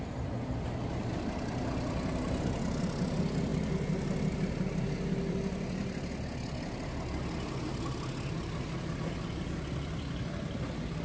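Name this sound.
engine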